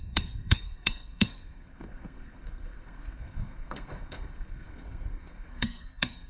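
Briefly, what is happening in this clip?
Claw hammer striking the metal head of a hand tool set against the turf edge, in two quick runs of five or six sharp metal-on-metal blows, each with a short ring, with two faint knocks between.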